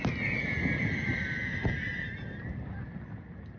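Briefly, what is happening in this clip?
Aerial fireworks going off.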